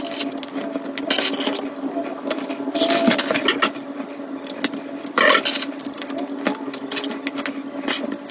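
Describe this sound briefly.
Plastic Lego bricks clicking and clattering as they are picked up, sorted and pressed together by hand: scattered sharp clicks in irregular clusters. A steady low hum runs underneath.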